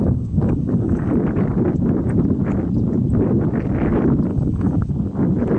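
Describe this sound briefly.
Wind buffeting the microphone outdoors: a loud, unsteady rumble with gusty swells and no clear rhythm.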